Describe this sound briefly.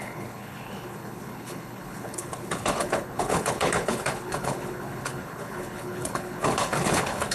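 Two wood pigeons fighting, striking each other with their wings: bouts of rapid sharp wing slaps and flapping, with a few single slaps between the bouts.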